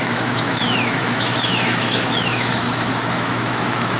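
A bird calls four short, falling whistles about 0.7 s apart in the first three seconds, over a faint steady sizzle of chicken breasts cooking on an open charcoal grill.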